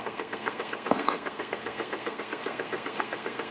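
A small machine running with an even, rhythmic pulse of several beats a second, and a short plastic tap about a second in as a trim plug is pressed into the wall charger's plastic cover.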